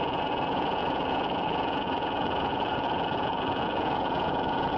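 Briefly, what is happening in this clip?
Prototype twin-disc spinner attachment on a manure spreader running with its drive at a steady speed. A constant mechanical running noise with a steady whine.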